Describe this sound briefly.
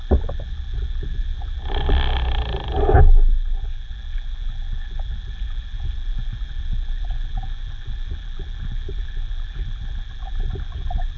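Underwater ambience picked up through an action camera's waterproof housing: a steady low rumble with faint crackling clicks and a thin steady high whine.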